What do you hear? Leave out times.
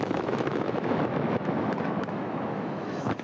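Large professional fireworks display: a dense, continuous barrage of shells bursting and crackling, with many sharp bangs overlapping one another.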